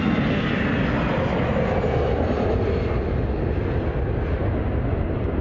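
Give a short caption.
Airbus A319 jet airliner's twin turbofan engines at takeoff thrust as it lifts off and climbs away.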